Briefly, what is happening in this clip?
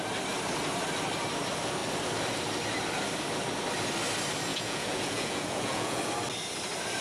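Freight train on the move, heard from the diesel locomotive: a steady din of engine and wheels rolling on the rails, with brief squeals of wheels on the curve now and then.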